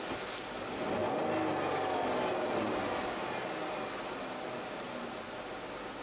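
Pentastar 3.6 V6 of a Dodge Grand Caravan revved once, faintly: the engine note rises about a second in, then sinks slowly back toward idle over the next few seconds.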